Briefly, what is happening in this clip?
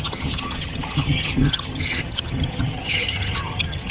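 Domestic pig eating banana off the ground, with irregular chewing and the small sounds of its snout working through dirt and dry leaves.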